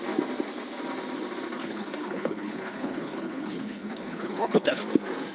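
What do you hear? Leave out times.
Subaru Impreza N4 rally car's turbocharged flat-four engine and tyre noise on a wet road, heard from inside the cabin while driving hard. A few short knocks run through it.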